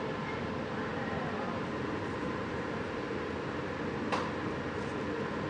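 Steady, even hum of air-handling equipment running in an enclosed hydroponic growing room. A single sharp click comes a little after three and a half seconds in.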